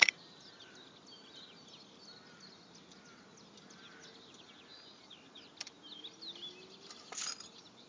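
Small birds chirping and twittering over a quiet outdoor background hiss. A couple of light clicks come right at the start, and a brief rustle near the end.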